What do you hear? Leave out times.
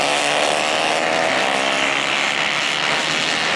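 Several 150 cc racing kart engines running hard, their pitch rising and falling as they accelerate and lift through the corners.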